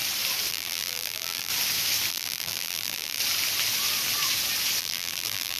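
Heavy rain pouring down steadily, a dense, even hiss of a downpour hitting the street and ground.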